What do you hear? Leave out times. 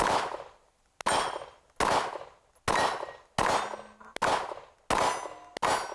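Handgun shots outdoors.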